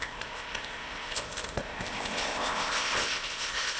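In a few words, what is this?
bubble wrap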